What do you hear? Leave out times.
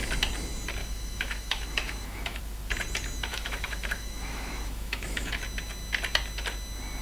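Typing on a computer keyboard: a run of faint, irregular key clicks as a long word is typed out.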